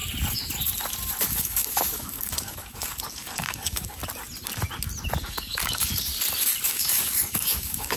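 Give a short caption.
A husky-malamute cross panting as it walks on a lead, with footsteps crunching through dry leaf litter.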